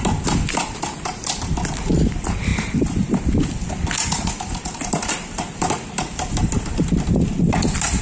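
A toddler's sandals slapping and scuffing on a tiled patio in quick, irregular steps, with a few duller thuds as a plastic ball is kicked and bumps against a wall.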